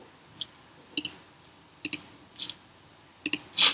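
Computer mouse button clicks: three sharp double clicks about a second apart, then a softer click near the end.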